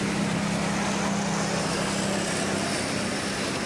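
A steady motor-like drone with a constant low hum over a hiss of noise, unchanging throughout.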